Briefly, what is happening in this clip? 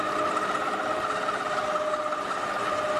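CHEFTRONIC SM986 stand mixer running at low speed, its motor humming steadily as the flat beater turns through the batter.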